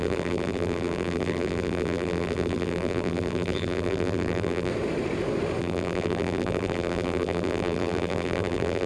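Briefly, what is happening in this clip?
Hyundai crawler excavator's diesel engine running steadily under load while the arm and bucket dig soil.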